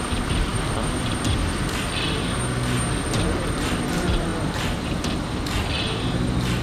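Steady low rumbling outdoor noise, with faint voices and a few short clicks.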